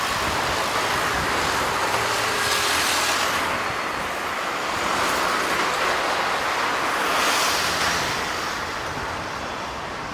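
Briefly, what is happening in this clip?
Road traffic on a multi-lane highway: a steady rush of tyres and engines.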